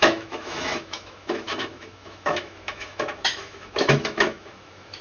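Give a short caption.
Clear plastic pet tank and its black vented plastic lid being handled and fitted together: irregular plastic clicks, taps and knocks with short bursts of rustling and scraping.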